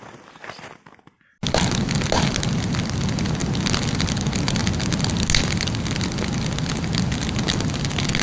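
Wood campfire burning with a steady rush and crackle, broken by sharp pops from the burning logs, the loudest about five and a half seconds in. The fire sound cuts in suddenly about one and a half seconds in, after near silence.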